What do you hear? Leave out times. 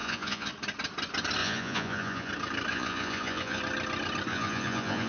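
Heavy vehicle engine sound idling steadily, its revs rising and falling now and then.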